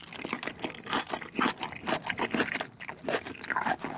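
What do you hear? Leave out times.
Close-miked slurping of jjamppong noodles out of spicy seafood soup.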